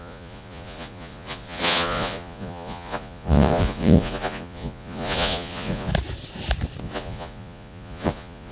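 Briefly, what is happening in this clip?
Handling noise: irregular clicks, knocks and rustles of a marker, paper and the recording device being moved about on a table.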